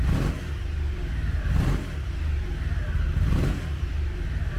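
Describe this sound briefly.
Harley-Davidson Pan America's 1250 V-twin with a Toce straight-through slip-on exhaust (muffler box removed), running loud at idle and blipped repeatedly.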